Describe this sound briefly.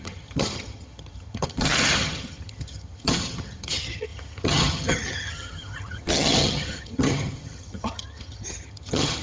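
Balloons being stomped and popped one after another.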